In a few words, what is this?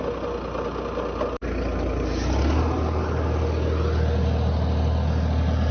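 tractor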